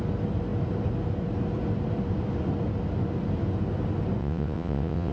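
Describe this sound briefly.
Cabin noise of a Boeing 737-500 on final approach.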